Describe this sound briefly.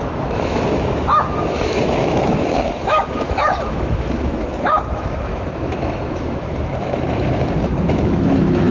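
Skateboard wheels rolling over rough asphalt with a steady low rumble.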